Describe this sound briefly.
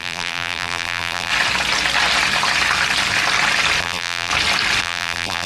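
Skewered breaded chicken deep-frying in hot oil.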